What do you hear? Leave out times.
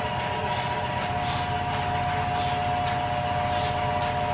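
Milking-machine vacuum pump running steadily during machine milking: a low mechanical hum with steady whine tones and a faint regular ticking.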